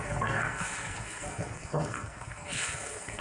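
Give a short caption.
Cassava leaves simmering in liquid in a metal wok: a steady bubbling and sizzling, with a wooden spatula stirring and scraping against the pan a few times.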